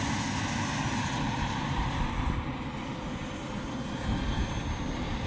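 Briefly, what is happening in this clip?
Vario MD600N model helicopter's small gas turbine running with its rotor turning: a steady whine over a hiss.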